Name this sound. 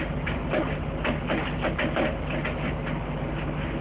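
clicks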